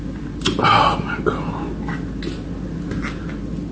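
A woman's breathy, whispered exclamation about a second in, followed by a few faint short clicks over otherwise quiet room tone.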